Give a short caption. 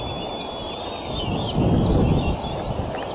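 Young bald eagles giving repeated thin, high chittering calls while an adult stands over food among them, typical food-begging.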